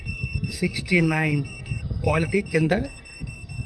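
SM999 satellite finder meter's beeper giving a continuous high-pitched tone, signalling that it has locked onto the satellite signal. A man talks over it.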